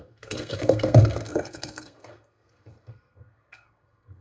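Cooked tomatoes in their juice poured from a scoop through a plastic funnel into a glass jar, a wet splashing pour lasting about two seconds, followed by a few faint small knocks.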